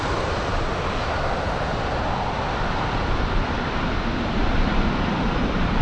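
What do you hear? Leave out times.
Boeing 737 jet engines on final approach.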